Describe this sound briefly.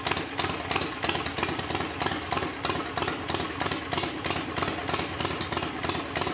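Harley-Davidson Sportster Forty-Eight's air-cooled V-twin being started.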